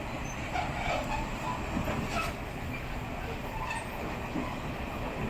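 Passenger train running along the line, heard from inside the carriage: a steady low rumble from the wheels on the track, with a few sharp clicks and short squeaks over it.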